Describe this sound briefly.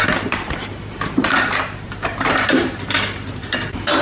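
Irregular metallic clinks and short scrapes as a metal mounting plate and its bolts are handled and fitted by hand under a motorcycle's tail.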